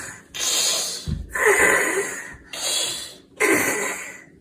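A young child imitating a hyena with a series of breathy vocal bursts, four in all, each about a second long.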